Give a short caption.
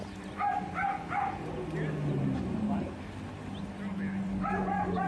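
A dog barking in quick runs of three or four barks.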